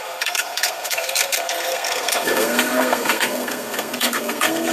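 Metal spatula tapping and scraping against a stainless-steel pan as cooked flattened-rice (poha) upma is stirred, in quick irregular clicks.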